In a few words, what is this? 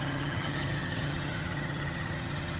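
motorcycle engine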